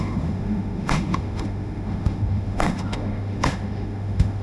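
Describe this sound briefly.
Large knife chopping raw chicken on a wooden log block: five sharp chops at uneven intervals, the last one a longer, rougher stroke.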